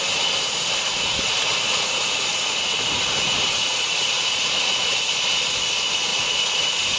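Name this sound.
helicopter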